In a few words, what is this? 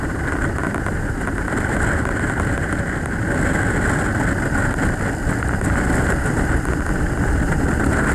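motorcycle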